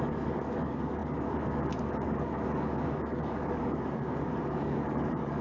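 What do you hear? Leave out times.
Steady cabin noise of an Airbus A320-214 in cruise, heard from a window seat: the hum of its CFM56 turbofan engines under an even rush of airflow, with a few steady low tones.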